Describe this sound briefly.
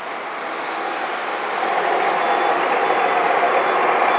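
Vintage Bristol VR double-decker buses driving past on the road, their diesel engines running with tyre and road noise.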